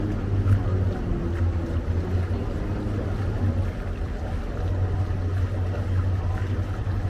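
Tour boat's engine running with a steady low drone while under way, over a haze of water and wind noise.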